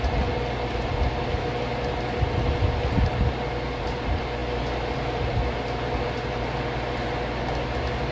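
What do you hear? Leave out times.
A steady mechanical hum with two steady tones in it, broken now and then by short soft knocks and faint clicks.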